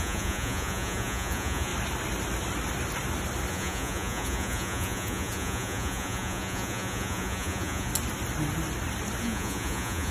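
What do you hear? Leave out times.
Thunderstorm rain falling steadily on a wet concrete driveway and street: an even, unbroken hiss of drops.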